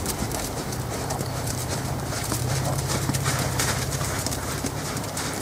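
A horse's hoofbeats thudding on the soft dirt of a riding arena as it works around a barrel. A faint steady low hum lies underneath and weakens about two-thirds of the way through.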